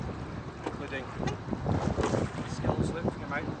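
Wind buffeting the microphone, over water swishing and splashing around a single scull as it is rowed.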